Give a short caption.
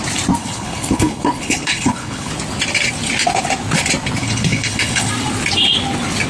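Metal pots and utensils clinking and knocking at irregular intervals, over a steady low background noise.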